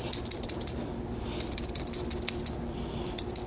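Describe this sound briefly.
Needle roller bearing for a tire-carrier spindle, turned by hand through a palmful of grease to pack it.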